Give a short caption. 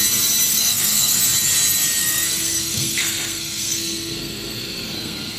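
CNC two-way panel saw's circular blade cutting through a stack of plywood sheets: a steady high whine over the motor's hum, growing louder during the heavier stretches of cut.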